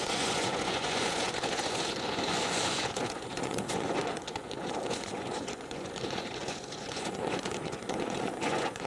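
Gas brazing torch flame hissing steadily on cast iron while bronze brazing rod is melted into the joint, with fine crackling from the burning flux.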